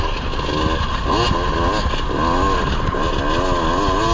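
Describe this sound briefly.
Clicks and knocks over a low rumble.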